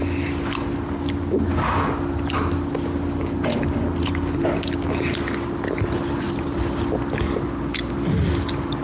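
A person chewing and biting a small piece of food close to the microphone, scattered soft clicks of the mouth and teeth over a faint steady hum.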